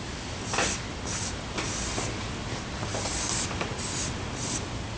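Charcoal scratching across drawing paper in a run of short, irregular hatching strokes, about seven of them. The longest and loudest stroke comes about three seconds in.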